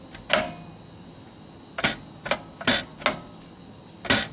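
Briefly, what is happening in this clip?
About six sharp mechanical clacks and knocks at uneven intervals over steady background noise, from a self-service dispensing machine and a plastic bottle being handled at it.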